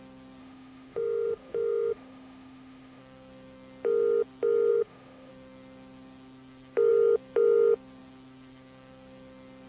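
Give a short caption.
Telephone ringing tone heard over the line.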